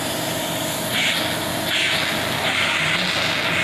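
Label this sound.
machine hum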